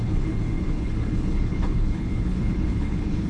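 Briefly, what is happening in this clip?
Boeing 777-300ER's GE90 turbofan engines running steadily, heard from inside the passenger cabin: a constant low rumble and rush of noise with a thin, steady whine on top.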